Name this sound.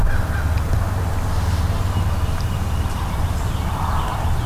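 turkey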